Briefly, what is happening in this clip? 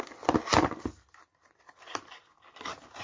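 Cardboard and plastic packaging being handled as a small white cardboard box is slid out and opened: a string of short rustles, scrapes and crinkles.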